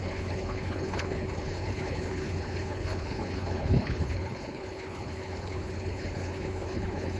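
An engine idling steadily, with a single sharp click about a second in and a brief low thump a little before the halfway point.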